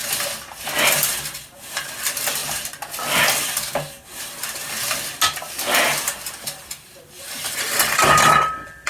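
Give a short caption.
Plate-loaded barbell in a squat rack.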